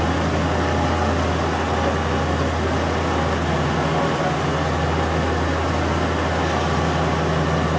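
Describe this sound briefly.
Electric Ramsey winch motor on a Dodge M37 wrecker running steadily, reeling in cable to lift the boom's tow sling. It starts abruptly and keeps an even, loud drone.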